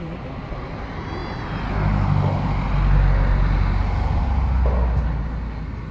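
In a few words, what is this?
padel racket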